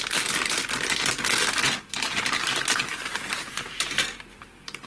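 Clear plastic kit bag crinkling and rustling as a sprue of plastic model parts is pulled out of it. The crinkling dies down about four seconds in.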